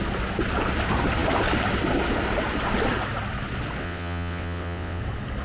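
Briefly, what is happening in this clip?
Small waves lapping at the shoreline: an even wash of water noise with a few faint splashes and a low steady rumble underneath.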